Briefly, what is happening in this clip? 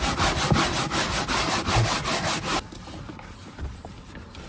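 Hand cleaning of car upholstery and interior trim: a spray bottle of cleaner squirted and a cloth rubbed back and forth over carpet, seat and headliner. There are several short sections with brief breaks between them.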